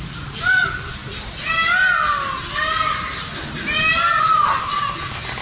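Repeated drawn-out, meow-like animal calls, about five in a row, each rising and falling over roughly half a second, over a low steady background.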